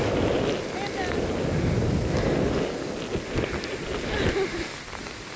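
Skis rushing through deep powder snow with wind on a helmet camera's microphone, dying down about halfway through as the skier slows to a stop in the deep snow.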